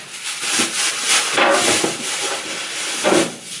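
A plastic bag rustling as vegetables are handled and set into an open refrigerator, with louder rustles or knocks about one and a half seconds in and again a little after three seconds.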